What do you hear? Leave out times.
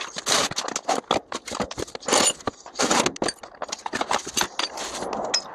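Metal ratchet-strap hooks and buckles clinking, clanking and scraping as the straps are picked up and handled.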